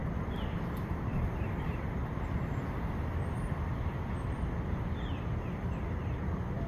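Steady low outdoor rumble with faint bird chirps now and then; the pour of molten metal itself makes no clear sound.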